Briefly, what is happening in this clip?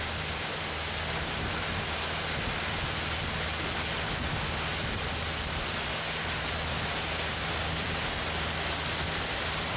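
Steady rushing noise of water and wind along a moving boat, with a low steady drone underneath.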